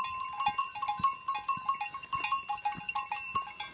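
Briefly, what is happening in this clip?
Many bells worn by a herd of walking goats, clanking irregularly at a few fixed pitches as the animals move.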